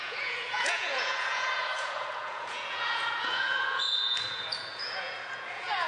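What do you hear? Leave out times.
A basketball bouncing on a hardwood gym floor during play, with short squeaks from sneakers and indistinct shouting from players and onlookers echoing in the gym.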